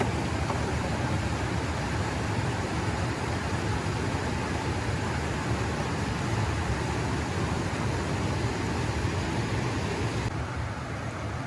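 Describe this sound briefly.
Water pouring steadily over a stepped river weir, an even rushing noise.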